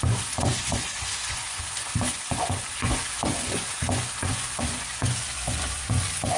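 Wooden spatula scraping and knocking against a nonstick wok, about three strokes a second, while minced garlic, onion and ginger sizzle steadily in hot oil.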